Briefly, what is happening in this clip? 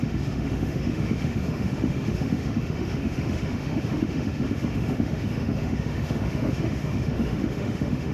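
Steady rumble of a moving passenger train coach, heard from inside: wheels running along the rails with the carriage rattling.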